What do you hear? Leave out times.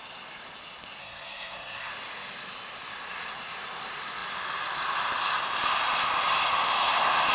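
Southern Railway N15 'King Arthur' class 4-6-0 steam locomotive 30777 Sir Lamiel passing through with its train.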